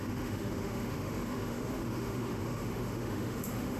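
Steady low background hum with no change in level, with two faint clicks about three seconds apart.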